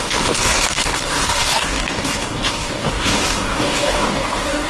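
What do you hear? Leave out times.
Bees buzzing around a nest that has just been smoked.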